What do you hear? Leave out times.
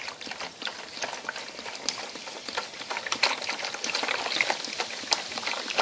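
Coca-Cola glugging and splashing as it is poured from a plastic bottle into a bucket over rusty go-kart steering parts.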